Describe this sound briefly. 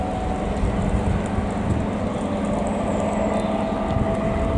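Class 43 HST diesel power car running as the train moves away along the line: a steady engine hum with a held whine over a low rumble, and a few knocks from the wheels.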